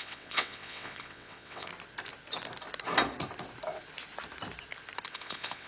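Kitchen utensils and pots handled on a table: scattered light clinks and knocks of ladles against pots, with a louder scrape about three seconds in.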